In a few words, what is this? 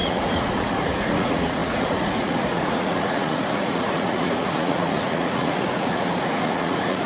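outdoor ambience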